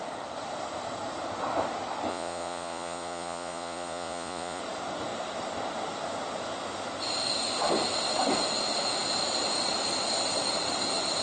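KiHa 40 diesel railcar rolling slowly into a station platform, its engine and wheels running steadily. From about six and a half seconds in, a high steady squeal sounds for about four seconds as it brakes to a stop, with two knocks during the squeal.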